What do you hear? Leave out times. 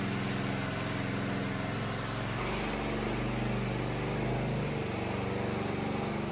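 Walk-behind power trowel's small gas engine running steadily as its rotating blades finish the fresh concrete slab, the engine note shifting a little part way through.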